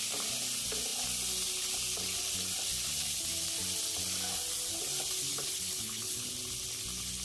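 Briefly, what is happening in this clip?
Potato wedges and green vegetable stalks sizzling steadily in hot oil in a nonstick pan, stirred with a wooden spatula.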